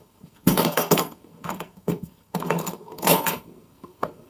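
Metal latches on a hard plastic tool carrying case being snapped open and the lid lifted: a string of sharp clicks and clacks, the loudest about three seconds in.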